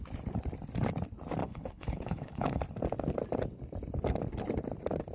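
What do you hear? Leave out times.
Mountain bike riding down a rocky dirt trail: tyres crunching over dirt and loose stones, with irregular rattles and knocks as the bike goes over bumps.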